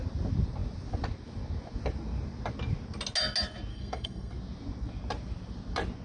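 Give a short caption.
Scattered metallic clicks and taps of hand tools on the engine's metal parts, irregular rather than rhythmic.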